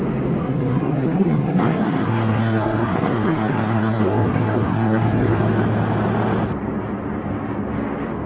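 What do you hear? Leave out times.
Propeller drone of a large formation of twin-engine C-47 Dakota transport planes, their radial piston engines running steadily and loudly.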